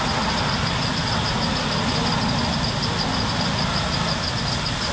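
Steady outdoor ambience: a high, rapidly pulsing insect buzz over a low, continuous rumble.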